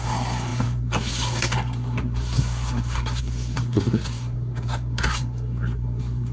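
A stiff laminated card sliding, rubbing and tapping against a plastic paper trimmer as it is lifted off and set back down, with a few light knocks, over a steady low hum.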